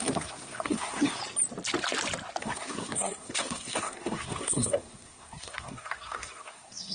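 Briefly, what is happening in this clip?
Oars of a small rowboat dipping and pulling through lake water, giving repeated splashes.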